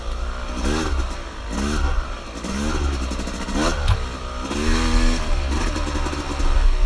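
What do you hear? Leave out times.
Dirt bike engine revving up and falling back over and over as it is ridden.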